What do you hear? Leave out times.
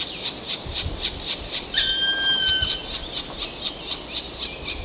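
Black woodpeckers.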